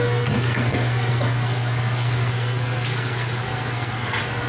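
A few knocks and clatters as a plastic basin is set down in a stainless steel sink, mostly in the first second, with one faint knock near the end. A steady low hum runs underneath.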